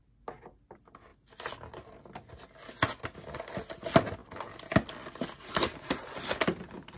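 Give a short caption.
Toy packaging being handled and opened, a dense run of crinkles, taps and tearing noises.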